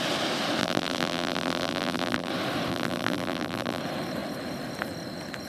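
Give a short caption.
Large clay-pot flower-pot firework (matka anar) spraying sparks.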